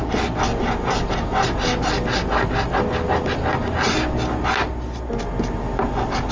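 A coin scratching the coating off a lottery scratch-off ticket in quick back-and-forth strokes, about four or five a second, followed by two sharp clicks near the end, the first the loudest sound.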